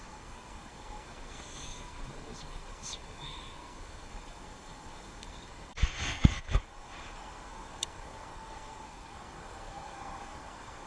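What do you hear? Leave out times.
Close handling noise.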